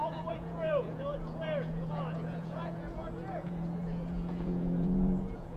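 Players' shouted calls across a soccer field, over a steady low vehicle engine hum that grows louder about five seconds in and drops away just before the end.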